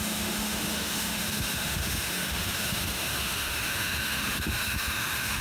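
Steam locomotive at close range hissing steam steadily, with scattered low thumps from about one and a half seconds in.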